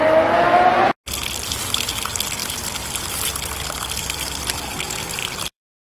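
A rising whine in the first second, cut off abruptly. Then a steady rush of water ballast draining out of a tractor tire, ending suddenly near the end.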